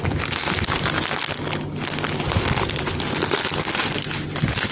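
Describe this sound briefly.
Thin plastic packaging of a packet of egg noodles crinkling and rustling as it is handled, with a steady low hum underneath.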